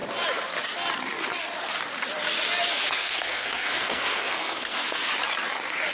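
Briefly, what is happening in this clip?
Ice hockey skates scraping and carving on rink ice.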